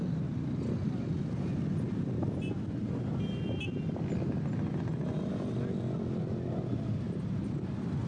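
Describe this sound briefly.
Many motorcycle and scooter engines running and revving together as a big pack of bikes moves off slowly, their pitches rising and falling over one another.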